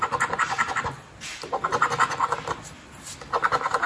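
A coin scratching the coating off a paper scratch-off lottery ticket, in three short bursts of quick rubbing strokes.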